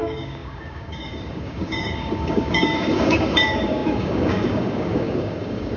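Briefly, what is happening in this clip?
Diesel freight locomotive passing close, its engine rumble mixed with the clatter of wheels over the rails.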